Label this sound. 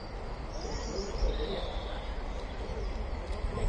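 bird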